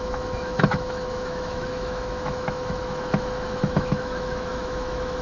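Car cabin at a standstill with the engine running: a steady hum with a constant whine, and a handful of light, irregular knocks and clicks through the middle.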